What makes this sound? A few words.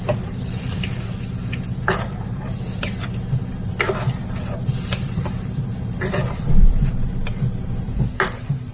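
sizzling pan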